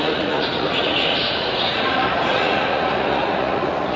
Pardubice Train Station, Pardubice, Česko - Pardubice Train Station
Recorded as part of the graduation work on sound perception.